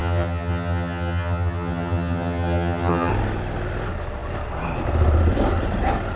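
KTM 790 Adventure's parallel-twin engine running at low to moderate revs while riding off-road. It gets louder twice, and there are a few short knocks from the bike over rough ground.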